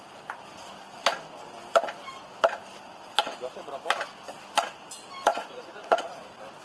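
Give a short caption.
Cleavers chopping meat and bone on a chopping block.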